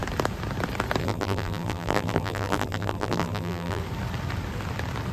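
Steady rain, with many separate drops striking hard and close to the microphone at irregular moments.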